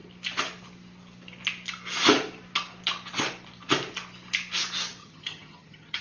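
Close-up eating sounds of a person gnawing and sucking meat off a pork neck bone: short wet smacks and slurps at irregular intervals, the loudest a little past one and a half seconds in.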